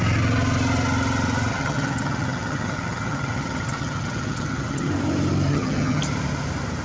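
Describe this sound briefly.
Steady motor-engine noise, like nearby road traffic, swelling and fading several times.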